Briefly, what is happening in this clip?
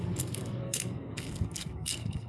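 Acrylic beads clicking and rattling against each other and the clear plastic bead-tray compartments as they are picked through and dropped in, in irregular quick clicks.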